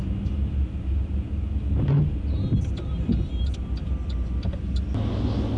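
Inside a moving vehicle on a wet road: a steady low engine and road rumble, a single thump about two seconds in, then a scatter of light clicks. Near the end a wider hiss of tyre and road noise comes in.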